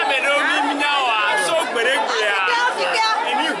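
Several people talking at once close by, their voices overlapping in lively chatter.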